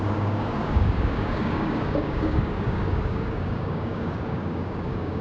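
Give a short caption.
Road traffic noise: a steady rush of passing vehicles.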